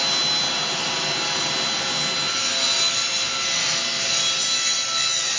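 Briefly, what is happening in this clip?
Power tools cutting oak moulding. First a router on a router table runs, its motor whine dipping and wavering in pitch as the wood loads the bit.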